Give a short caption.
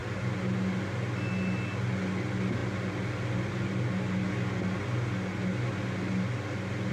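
Steady low hum with an even hiss.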